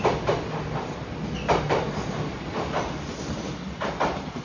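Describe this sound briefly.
Kintetsu 6200 series electric train pulling out of a station and running past close by.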